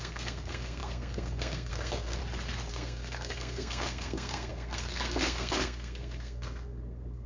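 Thin plastic bag crinkling and rustling as a wrapped RC crawler wheel is pulled out of it, with a louder burst of crackling about two-thirds of the way through that then dies down.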